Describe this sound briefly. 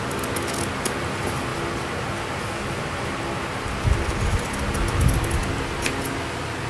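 Scissors snipping through cross-stitch fabric in short, irregular cuts, with the cloth being handled between snips.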